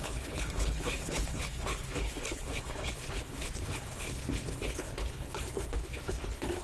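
Wire whisk stirring thick pancake batter in a metal bowl: the wires scrape and click against the bowl in quick, irregular strokes as the flour is mixed in.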